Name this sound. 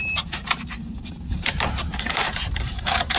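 speed controller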